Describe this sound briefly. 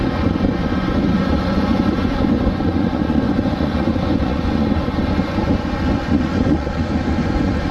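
BMW S1000XR's inline-four engine running steadily at cruise, its note shifting only slightly.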